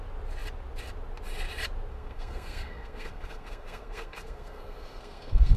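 Wooden stir stick scraping and smearing glazing putty into a seam on balsa wood, in short soft rubbing strokes. A dull low thump comes near the end.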